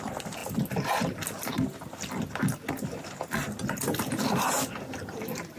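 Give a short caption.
People chewing and smacking their lips while eating by hand, with scattered wet clicks.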